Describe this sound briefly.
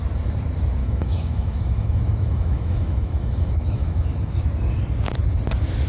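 Outdoor ambience: a steady low rumble under faint, high insect chirring.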